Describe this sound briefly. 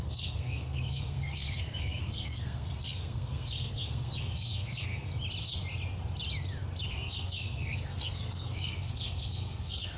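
A chorus of many songbirds chirping and singing without pause, a dense run of short falling chirps, over a low steady hum.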